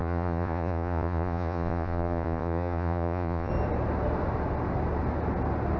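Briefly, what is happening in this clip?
Steady rumbling background noise with a low hum underneath and no distinct events.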